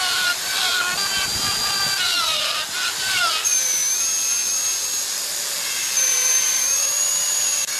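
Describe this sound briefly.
Handheld electric rotary grinder with a burr carving into hardwood: a loud, high-pitched whine whose pitch wavers and sags as the burr bites into the wood.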